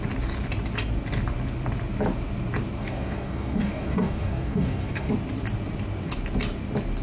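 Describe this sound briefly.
Silicone spatula stirring and scraping a thick sauce in a granite-coated pan, making irregular soft clicks, taps and scrapes.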